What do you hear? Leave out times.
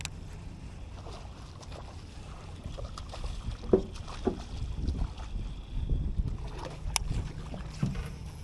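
Low rumble of wind and water on the microphone of a kayak.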